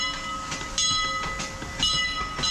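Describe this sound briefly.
Disneyland Railroad steam train rolling into the station: a steady low rumble from the passing locomotive and cars.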